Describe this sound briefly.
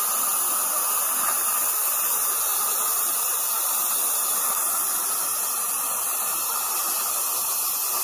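Steady, even hiss of dental suction from a Nola dry-field isolation system drawing air at the patient's mouth.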